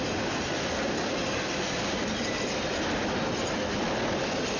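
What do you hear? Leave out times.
Intermodal freight train cars rolling past: a steady clatter and rumble of steel wheels on the rails, container well cars and trailer-carrying flatcars going by one after another.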